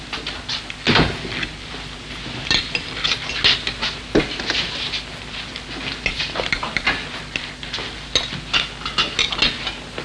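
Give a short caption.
Crockery and cutlery clinking and knocking as a table is laid: a teapot, cups and plates set down one after another in short irregular strikes over a faint steady hum.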